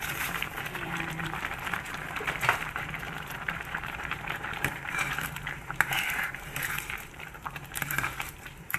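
Pot of sweet potato, corn and sago pearls at a rolling boil, a continuous bubbling and crackling, over a low steady hum.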